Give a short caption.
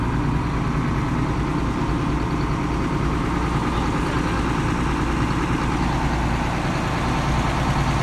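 Excavator diesel engine running steadily.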